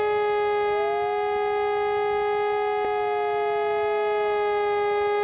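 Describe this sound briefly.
Four sirens sounding loudly at once: one holds a steady tone while the others wail, slowly sweeping down and back up in pitch.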